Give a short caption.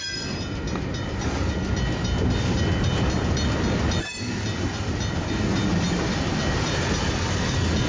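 A freight train rolling slowly through a railroad grade crossing, its cars rumbling and clacking over the rails, with the crossing bells ringing steadily.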